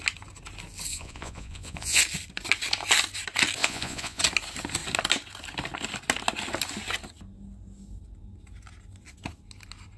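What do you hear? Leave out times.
Plastic toy packaging and a small plastic bag being torn open and crinkled by hand, in three bouts of crackling with short pauses between them.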